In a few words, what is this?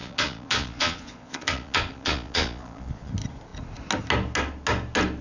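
saw and chisel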